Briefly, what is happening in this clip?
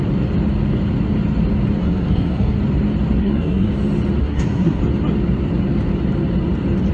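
Cabin noise of an Airbus A320 taxiing: the engines' steady low drone, with a constant hum under it.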